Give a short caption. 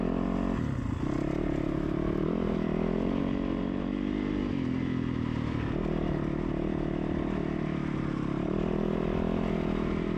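An engine running.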